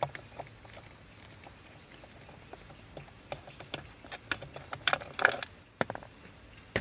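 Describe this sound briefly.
Irregular small clicks, taps and scrapes of a screwdriver and hands working on the plastic steering-column covers.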